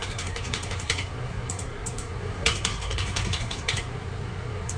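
Typing on a computer keyboard: three short runs of quick keystrokes, the last and longest from about two and a half to four seconds in, over a faint steady low hum.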